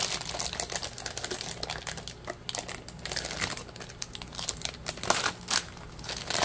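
Clear plastic wrapping crinkling and crackling in irregular bursts as it is pulled open and peeled off a notepad.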